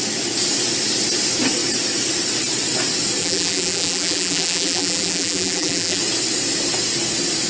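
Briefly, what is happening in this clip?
Kitchen faucet running in a steady stream into the sink, the water splashing over a cat being rinsed under it.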